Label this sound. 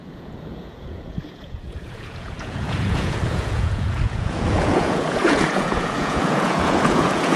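waves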